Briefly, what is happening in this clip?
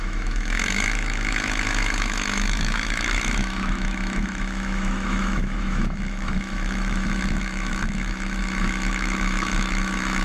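Modified garden tractor engine running hard under load as it pulls a weight-transfer sled down the track, holding a steady pitch.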